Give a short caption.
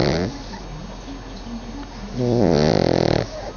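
A sleeping pet snoring.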